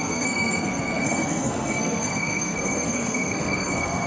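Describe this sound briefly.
E2 series Shinkansen train running in slowly on arrival, a steady loud rumble of wheels and motors with high, wavering brake and wheel squeal.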